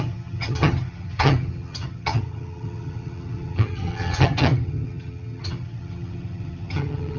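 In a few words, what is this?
forge and press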